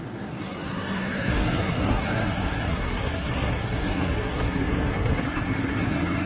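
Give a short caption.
Small 50cc two-stroke moped engines going past, their pitch shifting as they pass.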